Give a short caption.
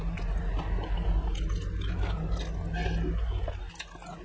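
Close-miked eating of pani puri: crisp puri shells crunching in quick clicks while the spiced water is chewed and slurped.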